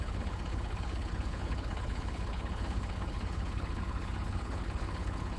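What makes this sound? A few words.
diesel engine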